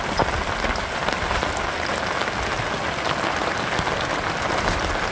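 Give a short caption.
Steady rain falling: a dense, even patter of many drops with no let-up.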